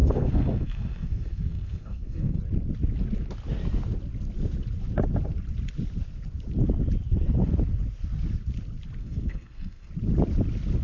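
Strong wind buffeting the microphone in gusts, a loud low rumble that eases briefly near the end before rising again.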